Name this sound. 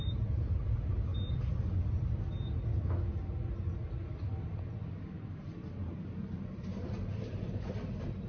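elevator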